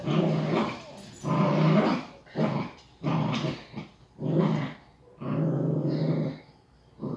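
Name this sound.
dog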